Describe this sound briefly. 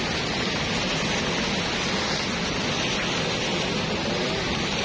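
Water pouring through the sluice gates of a river weir and churning below it: a steady, unbroken rush.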